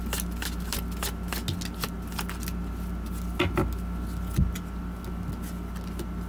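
Tarot cards being shuffled and handled: a run of light, irregular card snaps and clicks, with two louder knocks about three and a half and four and a half seconds in, over a steady low hum.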